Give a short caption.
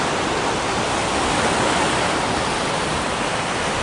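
Ocean surf, a steady rushing wash of waves with no distinct breaks.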